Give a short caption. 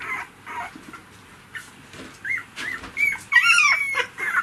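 Three-week-old poodle puppies whimpering and squeaking in short, high-pitched squeals that rise and fall.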